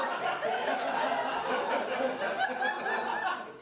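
Audience laughing loudly at an improv comedy scene, the laughter fading about three and a half seconds in.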